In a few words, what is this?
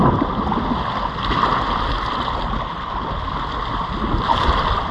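ocean waves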